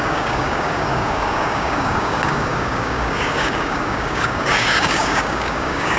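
City street traffic: a steady wash of engine and tyre noise from passing cars. A single sharp click comes about two and a half seconds in, and a brief louder hiss about five seconds in.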